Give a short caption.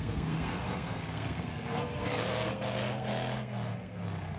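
Lifted off-road SUV engines revving hard while driving through deep mud. The pitch climbs and drops several times.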